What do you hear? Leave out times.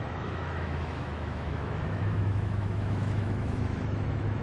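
Road traffic on a busy city street: a steady rumble of car engines and tyres, with vehicles passing close and swelling and fading several times.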